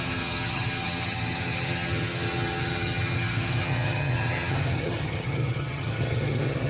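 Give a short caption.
A motor running steadily with a low, even hum.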